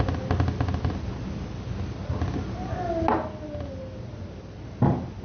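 A spatula scraping and clicking against an aluminium baking tray as cassava pieces are turned. There is one sharp knock on the tray just before the middle and a duller thump near the end.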